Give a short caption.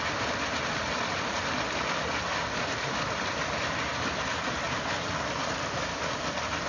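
Steady rush of flowing water from the Pader river channels and a bubbling fountain jet: an even, unchanging noise.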